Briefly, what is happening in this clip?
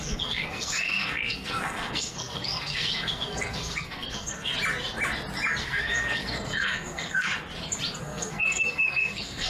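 Eurasian bullfinch singing: a steady run of short chirps and whistled notes.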